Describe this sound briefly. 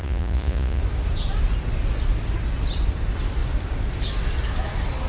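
Broccoli and green beans in a frying pan on the heat, giving scattered light crackles and pops over a low steady hum.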